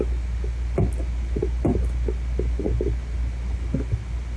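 Scattered soft clicks and handling knocks, the two loudest about a second and two seconds in, as a small boxed light's packaging is handled and tugged at in an attempt to open it.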